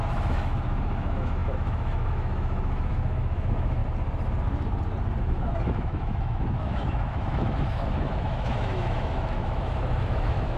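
Fishing boat's engine running steadily, a constant low drone with water and wind noise over it.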